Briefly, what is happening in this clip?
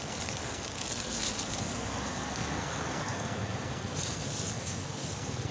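Thin plastic bags crinkling and rustling close by as they are handled and filled with bean sprouts, over a steady low hum.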